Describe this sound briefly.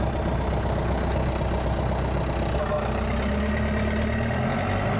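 4BT Cummins four-cylinder turbo diesel in a Ford F-350 pickup, heard from inside the cab while driving. The engine note climbs in pitch under acceleration and drops back, several times over.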